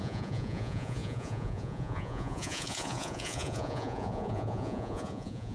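Istobal automatic car wash working over the car, heard muffled from inside the cabin: a steady low hum with the wash of water and brushes on the bodywork. A brief patter of clicks and rattles comes about two and a half seconds in.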